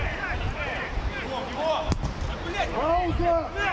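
Players shouting across the pitch, with a single sharp thud of a football being kicked about two seconds in, and a low wind rumble on the microphone.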